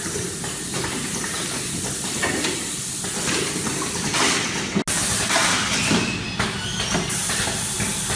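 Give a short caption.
Lab-o-Mat automatic rotary bag filler running: its pneumatic cylinders and valves clack and vent compressed air in repeated hisses, over a steady machine hum.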